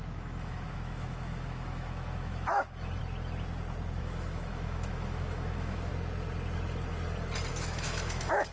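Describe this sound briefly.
A dog barking in short groups of two or three.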